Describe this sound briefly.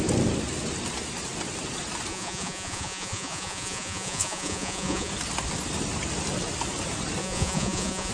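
Thunder rolling over steady rain.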